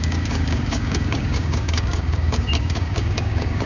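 Quick, uneven knocks of a knife chopping on a board, over a steady low engine rumble.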